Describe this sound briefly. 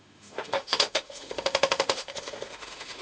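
A steel wood chisel pries and scrapes wooden strips free from their hot-glue hold, giving irregular scrapes and sharp cracks.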